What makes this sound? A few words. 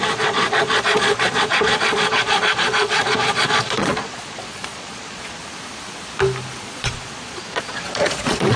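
hand saw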